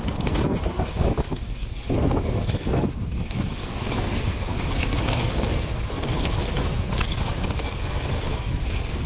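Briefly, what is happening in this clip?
YT Jeffsy full-suspension mountain bike descending a dirt trail: tyres rolling over rough ground with frequent rattles and knocks from the bike over bumps, under a constant rumble of wind on the microphone.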